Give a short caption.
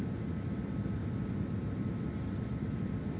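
Steady in-cabin noise of a Boeing 787-9 airliner in flight during descent: a constant low engine and airflow noise, with a faint steady high tone above it.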